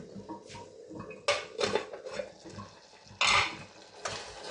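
Metal saucepan lid being handled: a few light clicks and knocks, then a single sharp clatter about three and a half seconds in as the lid is set down on the hob's other hot plate.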